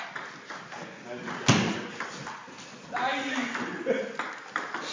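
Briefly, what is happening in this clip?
Table tennis ball clicking repeatedly against paddles and the table during rallies, with voices in the background.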